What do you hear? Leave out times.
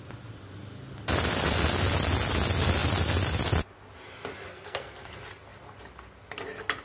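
A click at the gas stove knob.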